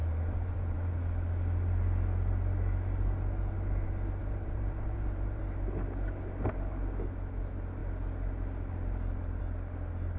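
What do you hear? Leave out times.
Car cabin noise while driving: a steady low rumble of engine and tyres on the road, with a few faint knocks.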